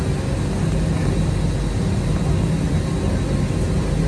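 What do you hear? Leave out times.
Airbus A320 jet engines heard inside the cabin from a seat over the wing: a steady low rumble while the plane rolls onto the runway.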